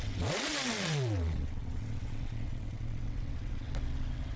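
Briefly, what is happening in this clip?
Kawasaki Z1000SX's inline-four engine breathing through an Akrapovic slip-on muffler, revved in about seven quick throttle blips that each rise sharply and fall back.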